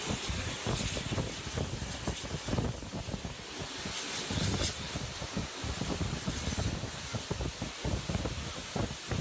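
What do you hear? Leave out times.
Wind buffeting the microphone at the open window of a moving train, in irregular low gusts, over the running noise of the train.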